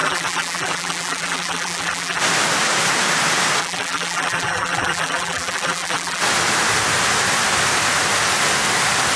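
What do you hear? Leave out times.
Heavy rain pouring down steadily.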